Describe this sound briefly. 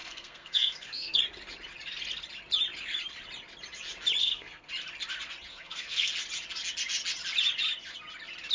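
A flock of exhibition budgerigars chattering, a dense run of quick chirps and squawks.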